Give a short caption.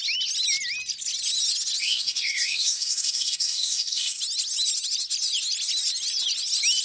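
Bird-lure recording of many small wild birds calling at once in a noisy commotion: a dense, unbroken, high-pitched chatter of chirps.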